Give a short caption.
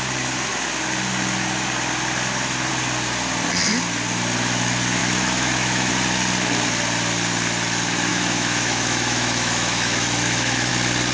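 Farm tractor's diesel engine running steadily under load as it churns through a flooded paddy field on cage wheels.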